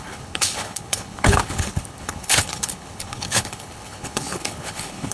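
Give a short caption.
Axe splitting firewood rounds on a chopping block: irregular sharp chops and cracks of wood, a few of them ringing briefly.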